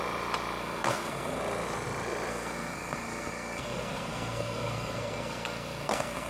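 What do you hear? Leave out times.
Skateboard wheels rolling over pavement.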